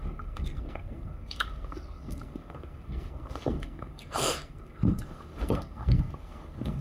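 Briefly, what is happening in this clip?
A person chewing fresh strawberries close to the microphone.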